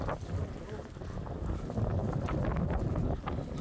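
Wind buffeting a phone microphone, with footsteps swishing through long dry grass.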